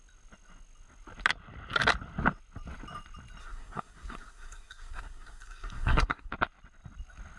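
Footsteps and brush crashing as a walker pushes through wet woodland undergrowth: irregular crunches and snaps, the loudest about one and a half seconds in and again about five and a half seconds in. A small bell jingles steadily behind them.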